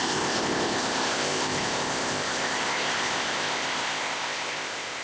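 Sea surf on a sandy beach: a wave breaks with a sudden rush of noise, and the wash then fades gradually over several seconds.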